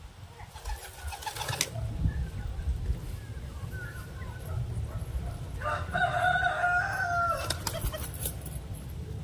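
A rooster crows once, a single long call of about two seconds starting around five and a half seconds in. Short clusters of clicks and rustles come before and just after the crow.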